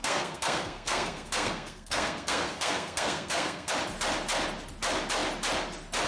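AK-pattern rifle fired semi-automatically in a steady string of shots, a little over two a second, each echoing off the walls of an indoor range; the string stops shortly before the end.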